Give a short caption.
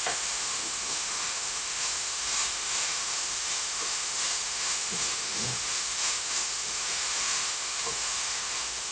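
Minced beef sizzling as it fries in a frying pan, stirred and scraped round with a wooden spoon, with a steady hiss and small clicks of the spoon on the pan.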